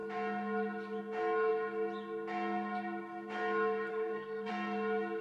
I recorded this sound at 12 o'clock on the dot in front of a church in a smaller part of town.